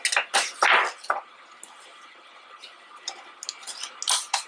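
Glossy pages of a hardcover photo book being turned by hand: short paper rustles and crisp flicks, the loudest about a second in, then a cluster of them near the end.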